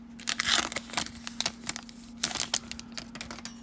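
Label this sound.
card pack wrapper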